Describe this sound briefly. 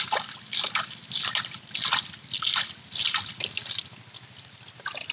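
Bare hands splashing and scooping in a shallow puddle of muddy water.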